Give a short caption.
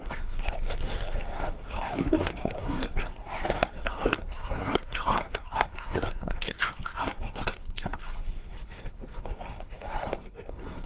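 Shaved ice topped with passion fruit pulp being bitten and chewed close to the microphone: loud, continuous, irregular crunching of ice.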